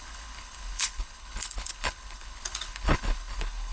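A few light clicks and taps from a wooden skewer being handled against the felt and foam: one sharp click about a second in, then a few softer ticks.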